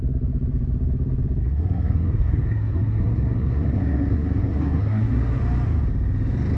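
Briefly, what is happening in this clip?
ATV engine running steadily.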